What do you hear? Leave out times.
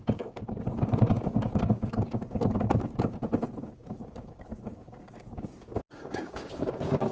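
Small irregular metallic clicks, taps and light scrapes as hood bolts are started by hand through a steel hood hinge into a fiberglass hood.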